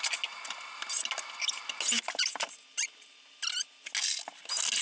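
Wooden 1x4 board being positioned against wall studs and a metal spirit level being laid on it: a busy run of short clicks, taps and scrapes with brief pauses.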